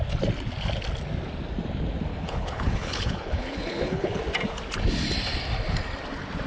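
Wind buffeting the microphone in uneven gusts, with a few sharp small clicks from fishing gear being handled.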